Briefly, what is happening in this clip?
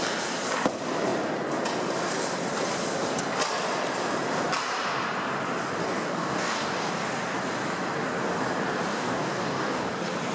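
Ice hockey play on a rink: a steady rushing noise of skating, broken by sharp clacks from the play.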